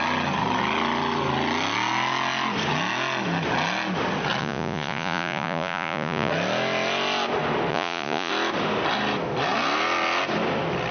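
A formula offroad buggy's engine revving hard as it climbs a steep dirt hill, its pitch surging up and dropping back about once a second as the throttle is worked.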